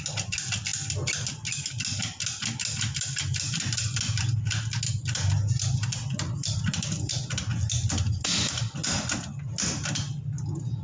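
Rapid sharp clicks, about four a second, from hand work on the plastic pipe fittings of a water tank, with two louder clicks near the end; the clicking stops about a second before the end.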